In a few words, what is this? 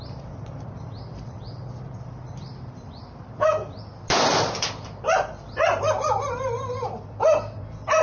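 handgun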